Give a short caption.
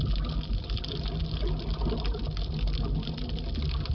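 Muffled underwater sound picked up by a submerged camera: a steady low rumble of moving water with many faint clicks scattered throughout.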